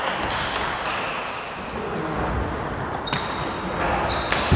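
Table tennis balls clicking off bats and tables, scattered hits in an echoing sports hall. A couple of short high squeaks come late, and a low thump near the end is the loudest sound.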